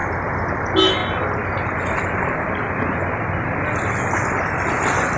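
Steady rush of seawater flooding across a street, with one short vehicle horn toot about half a second in.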